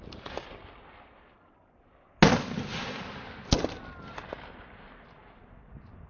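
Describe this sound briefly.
Aerial firework shells bursting overhead: sharp bangs, each trailing off in an echo.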